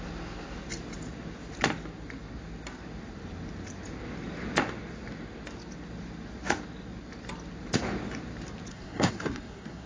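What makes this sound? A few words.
soldering iron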